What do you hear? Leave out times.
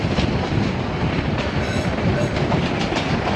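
Moving passenger train, heard from inside a carriage: steady running noise with wheels clattering over the rail joints.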